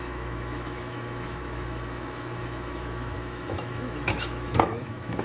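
A steady machine hum with a low drone. From about four seconds in, a few sharp knocks and clicks sound over it.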